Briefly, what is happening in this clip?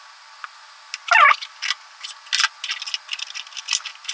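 Small clicks and handling noises of hands plugging the wire connectors of a battery-powered kit circuit together, with a few short squeaks among them.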